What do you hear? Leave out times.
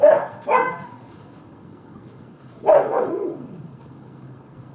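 Dogs barking in bouts.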